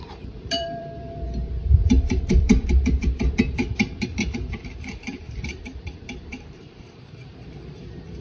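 Wire whisk beating eggs and sugar in a glass bowl: a quick run of light ticks as the wires strike the glass, several strokes a second, loudest at first and fading out after a few seconds. Before the whisking, a single glassy clink with a short ring.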